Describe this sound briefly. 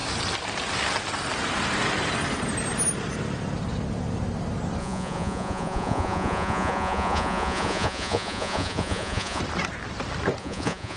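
A car engine and tyres as an SUV drives up and pulls in to park, swelling as it comes closer.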